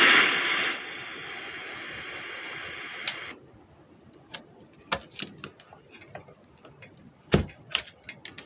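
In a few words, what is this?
handling noise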